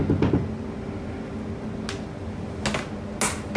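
A silicone spatula stirring cream in a saucepan, a quick run of soft scrapes in the first half-second. Then a few sharp clicks and knocks, the loudest about three seconds in, as the spatula and cutting board are set down, over a faint steady hum.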